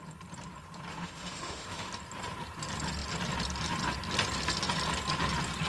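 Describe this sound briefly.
A platelayer's trolley (a small rail trolley used by track workers) running along the rails and approaching.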